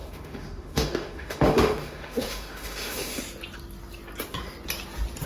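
Hand-eating sounds: fingers working curry-soaked rice on steel platters, with a few short knocks and clinks, one about one and a half seconds in and another near the end.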